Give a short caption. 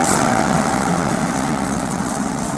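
NJ Transit multilevel commuter train passing at speed on the near track.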